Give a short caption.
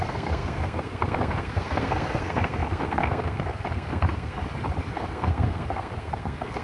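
Wind buffeting the microphone of a phone carried on a moving motorbike.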